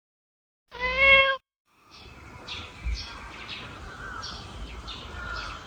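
A cat meows once, about half a second in: a single call of roughly half a second that rises slightly in pitch and then holds. Faint outdoor background with a few short, high chirps follows.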